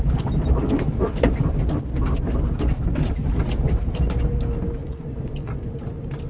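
Jeep Cherokee XJ driving slowly over a rough, washed-out dirt trail: a low engine and road rumble with frequent sharp clicks and knocks from the body and suspension rattling over the bumps.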